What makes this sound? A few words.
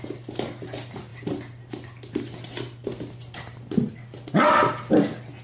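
dog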